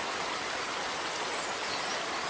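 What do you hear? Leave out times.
Steady, even rushing noise like running water.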